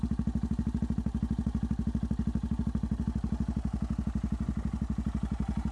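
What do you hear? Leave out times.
Yamaha XT660X's single-cylinder four-stroke engine idling steadily through its twin under-seat exhausts, freshly started.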